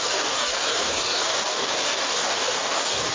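A shallow rocky stream running steadily, an even wash of flowing water.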